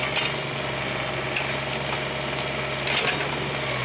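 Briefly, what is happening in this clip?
Bobcat 320 mini excavator's diesel engine running steadily.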